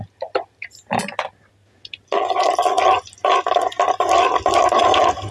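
Fennel seeds frying in hot oil in an earthen pot: a few scattered faint pops at first, then, from about two seconds in, a dense crackling sizzle as a ladle stirs the seeds.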